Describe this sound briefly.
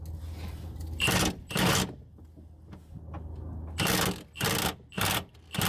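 Milwaukee impact wrench on a long extension hammering at a bolt under the car in about ten short bursts, in three groups with pauses between, the last burst longer.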